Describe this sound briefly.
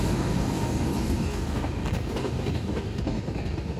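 Freight train cars, empty centerbeam flatcars and tank cars, rolling past close by: a steady rumble and rattle of steel wheels on the rails, easing off slowly.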